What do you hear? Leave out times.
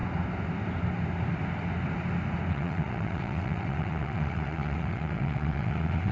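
KS 9300 four-wheel-drive combine harvester running steadily while it harvests paddy.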